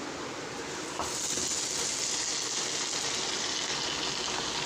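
Batter-coated chicken strips deep-frying in hot oil in a kadai: a faint, steady sizzle that comes in about a second in, just after a light tap.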